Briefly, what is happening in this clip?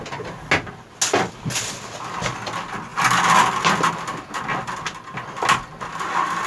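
Willow stakes and a thin willow band rustling and clicking against each other as the band is woven in and out between the stakes of a basket.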